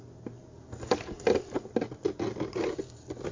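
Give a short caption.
Hard plastic being handled: irregular light clicks, taps and scrapes from a clear plastic drink bottle and a plastic enclosure.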